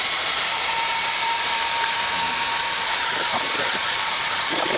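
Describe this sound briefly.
Two handheld electric hair dryers running steadily, a loud whir with a constant motor whine. They are blowing warm air on a dented plastic bumper cover to soften it before the dent is pushed out.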